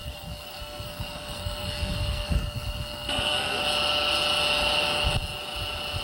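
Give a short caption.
Airport ramp background noise: a steady high whine from distant aircraft or ground equipment, with gusts of wind buffeting the microphone.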